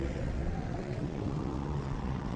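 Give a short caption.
Road traffic.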